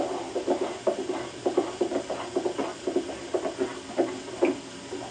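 Hoofbeats of a single horse ridden at speed on a dirt track, a quick, uneven run of knocks several times a second that thins out near the end.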